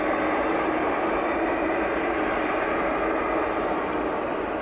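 Boeing 787-9 Dreamliner's jet engines running, a steady rushing noise with a low hum that holds level throughout.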